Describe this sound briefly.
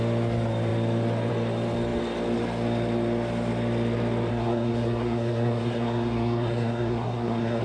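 Stihl handheld two-stroke leaf blower running steadily at high throttle.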